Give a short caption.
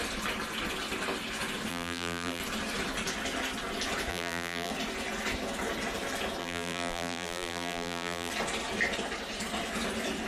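Bath tap running steadily into a tub.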